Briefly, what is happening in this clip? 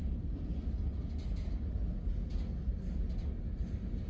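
Freight train cars of a mixed manifest rolling past close by: a steady low rumble of steel wheels on rail, with scattered clicks and clacks from wheels and couplers.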